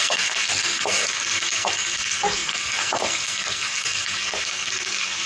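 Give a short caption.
Minced garlic dropped into hot oil in an aluminium wok, sizzling steadily, with a wooden spoon knocking and scraping against the pan as it is stirred. The sizzle slowly dies down.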